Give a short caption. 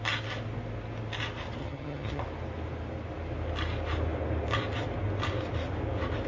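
Kitchen knife slicing green chillies into very thin strips on a wooden chopping board: a string of short, irregular cuts, the blade tapping and scraping the board.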